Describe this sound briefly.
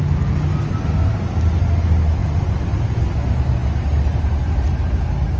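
Ambulance engine idling: a low, steady rumble.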